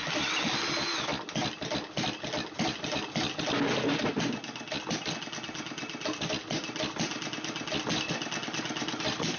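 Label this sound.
gas engine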